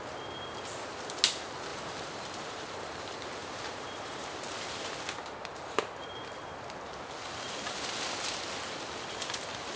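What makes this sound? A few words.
knocks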